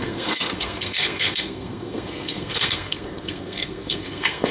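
Plastic rods and connectors of a baby cot's mosquito-net canopy frame being fitted together by hand: several short clicks and rattles of hard plastic.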